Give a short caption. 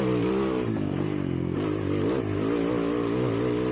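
Motorcycle engine with a slide-type Honda Tiger carburetor climbing a dirt track under load. Its pitch rises and falls over and over as the throttle is worked, and the rider finds the carburetor's response good.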